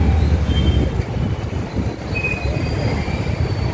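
Dense road traffic: the engines of a jammed line of motorbikes, auto-rickshaws and cars, with a deep low rumble in the first second.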